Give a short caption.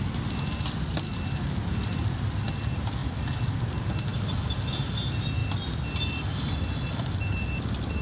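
Rice-flour cake cubes and eggs sizzling on a large flat iron griddle, with a metal spatula scraping and turning them, over a steady low rumble of street traffic.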